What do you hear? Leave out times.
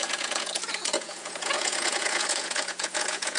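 Rapid, irregular mechanical clicking and rattling as screws are driven by hand into the plastic trim of an MX-5 door card.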